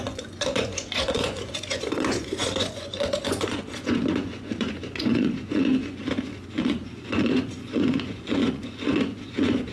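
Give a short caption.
Clear ice cubes being bitten and chewed: steady, rhythmic crunching of ice between the teeth.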